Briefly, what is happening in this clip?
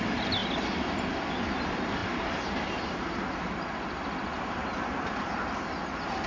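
Diesel multiple unit running away along the track, a steady rumble of engine and rail noise.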